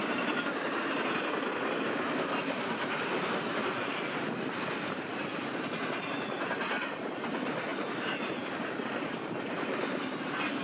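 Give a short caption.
Intermodal freight train cars rolling past at speed: a steady, loud rumble of steel wheels on rail, with wheels clacking over rail joints.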